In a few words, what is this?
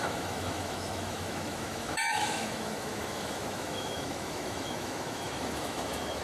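vehicle horn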